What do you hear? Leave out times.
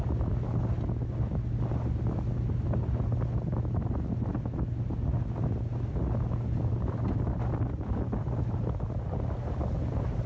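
A 50 hp outboard motor running steadily at speed while towing a water skier, its constant low drone mixed with the rush of the boat's wake. Wind buffets the microphone throughout.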